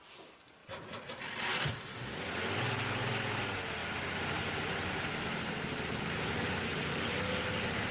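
A short knock, then a car engine starts up and runs steadily before cutting off abruptly near the end.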